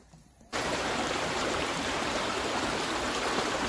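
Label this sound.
stream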